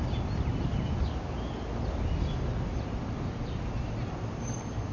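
Outdoor ambience: a steady low rumble, with small birds chirping faintly now and then.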